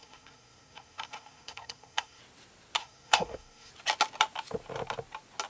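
Irregular clicks and taps of a lens being worked onto a Panasonic Lumix G7's Micro Four Thirds mount, with fumbling plastic-and-metal handling as the lens does not go on easily. The sharpest knock comes about three seconds in.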